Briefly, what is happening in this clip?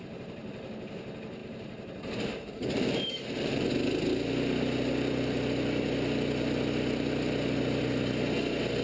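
Wood-Mizer LT15 bandsaw mill's gasoline engine running at a low idle.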